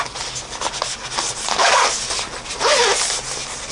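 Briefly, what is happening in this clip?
Handling of a polyester toilet-paper roll case: the roll is taken out and refitted, the fabric rustles, and the case's zipper is run in several short rasps.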